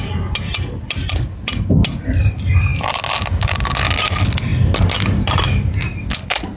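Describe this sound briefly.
Jelly beans clicking and rattling against thin plastic as they are handled and dropped into clear plastic candy containers: a rapid, irregular run of sharp clicks.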